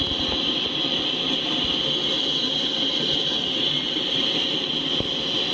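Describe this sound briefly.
Loaded coal hopper cars of a freight train rolling past, a steady rush of wheel-on-rail noise with a constant high whine over it, heard through a live-stream trackside camera's microphone.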